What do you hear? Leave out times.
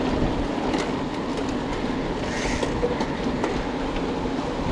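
Mountain bike riding noise: tyres and drivetrain rattling steadily over a rough surface.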